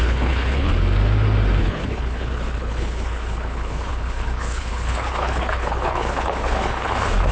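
Car driving, heard from inside the cabin: a steady low engine and road rumble that swells louder for about a second near the start and again near the end.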